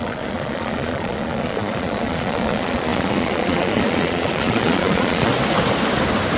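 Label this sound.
water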